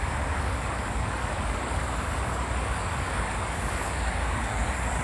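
Steady outdoor background: a low, even rumble under a continuous high, thin chirring of insects in summer grass.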